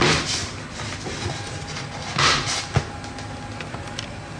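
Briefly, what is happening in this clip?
Plastic snap-fit clips of a Dell Inspiron 5000-series laptop's case popping loose one after another as a guitar pick is worked along the seam, making sharp clicks at irregular intervals as the casing comes apart.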